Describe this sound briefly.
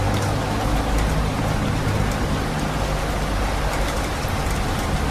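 Steady rain falling, its drops ticking in a dense, even hiss.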